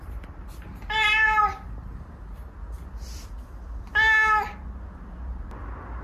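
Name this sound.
cat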